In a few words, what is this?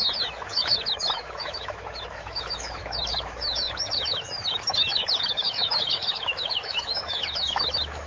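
white-eye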